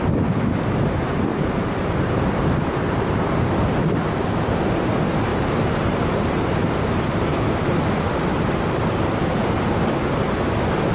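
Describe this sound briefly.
Steady loud rush of river water pouring through a dam's spillway during an ice release.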